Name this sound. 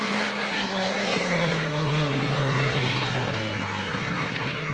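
SUV engine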